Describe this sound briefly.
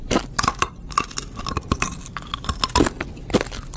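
Rock candy on a stick being bitten and chewed close to the microphone: sharp, irregular cracks and crunches as the hard sugar crystals break between the teeth.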